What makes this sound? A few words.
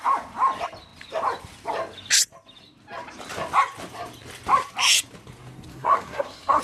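dog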